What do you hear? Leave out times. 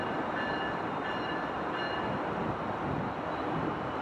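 MARC Siemens SC-44 Charger diesel locomotive and its bilevel coaches approaching and passing, a steady rumble of engine and wheels on rail that grows steadily louder. A thin high whine runs over it.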